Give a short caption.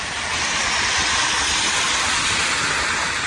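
Traffic on a rain-soaked road.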